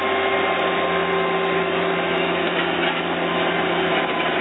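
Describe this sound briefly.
John Deere 322 garden tractor's three-cylinder engine running steadily under load as the tractor pushes gravel with its front blade. Its pitch dips slightly a few times as the load changes.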